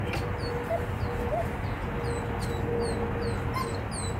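Small birds chirping in short, falling chirps, several a second, over a faint steady hum, with a few soft higher squeaks in between.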